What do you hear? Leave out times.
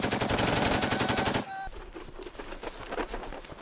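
Automatic gunfire from assault rifles and a belt-fed machine gun.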